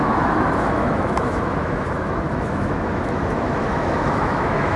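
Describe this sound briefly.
Steady city street noise: traffic and people's voices in the background.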